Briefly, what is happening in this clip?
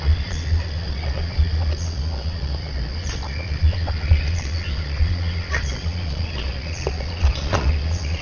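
Insects trilling steadily on one high pitch, over a low, uneven rumble with frequent bumps and scattered small clicks and rustles.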